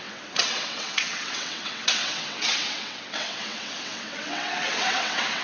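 Ice hockey play: skate blades scraping and carving the ice in a steady hiss, with several sharp clacks of sticks and puck, about five in all.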